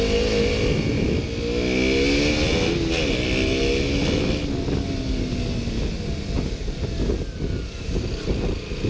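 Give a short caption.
KTM Duke motorcycle engine under way, its note climbing and dropping several times as the bike accelerates and slows. Heavy wind rumble sits over everything, heard through a GoPro's stock microphone inside its waterproof case.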